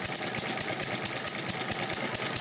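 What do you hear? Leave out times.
Model M90 hit-and-miss gas engine running fast with a rapid mechanical clatter, belt-driving a small 12-volt DC motor used as a generator.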